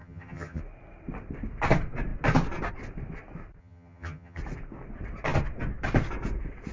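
Small dog playing with a plastic jar: quiet scuffling broken by two loud clusters of knocks, about one and a half seconds in and again about five seconds in.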